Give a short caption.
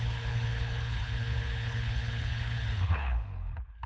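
Radian Pro motor glider's brushless electric motor and propeller running with a steady whine.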